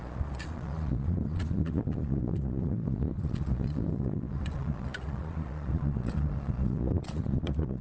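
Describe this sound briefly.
Wind buffeting the microphone as a loud, steady rumble, with scattered sharp scrapes and clicks of shovels and trowels cutting into soil.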